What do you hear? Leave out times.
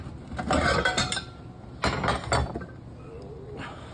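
Steel tire irons clinking, knocking and scraping against a John Deere wheel rim as a 16x6.50-8 turf tire is worked on and off the rim by hand. The metallic clanks come irregularly, some ringing briefly.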